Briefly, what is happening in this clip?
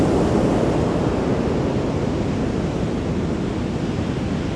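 Ocean surf.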